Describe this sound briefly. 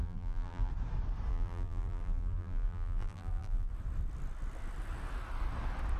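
Wind rumbling on the microphone over street traffic.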